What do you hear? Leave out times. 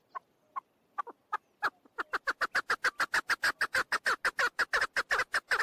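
Female chukar partridge calling: a few spaced notes.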